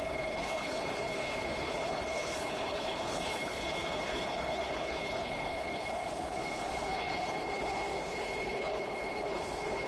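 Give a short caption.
Inside a WMATA 7000-series Metro railcar under way in the tunnel: a steady running rumble of wheels on rail.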